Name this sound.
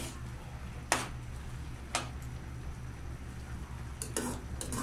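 spoon stirring pan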